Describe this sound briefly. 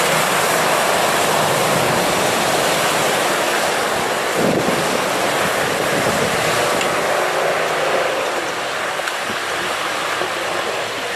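Nissan Patrol off-road SUV's engine running under load as it drives through a shallow river, with water splashing and churning around it.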